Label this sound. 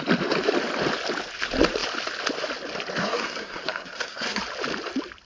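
water splashing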